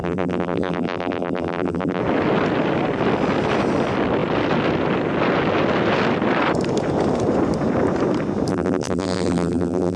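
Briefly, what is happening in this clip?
Wind buffeting the camera microphone on an open boat: a steady rushing noise with a few short crackles.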